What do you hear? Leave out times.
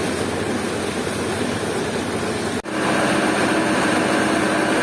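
Boat engine running steadily, heard from on board.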